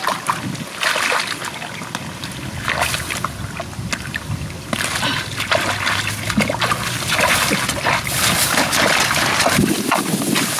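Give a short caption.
Hands digging and scooping in shallow muddy water.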